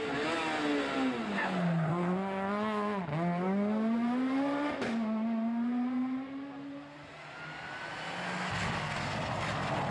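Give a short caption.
Rally car engines at full throttle on a stage. One car's revs fall and rise hard through a corner.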